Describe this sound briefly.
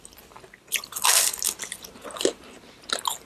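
Two people biting and chewing pepperoni pizza close to the microphone: irregular crunches of crisp crust between quieter chewing.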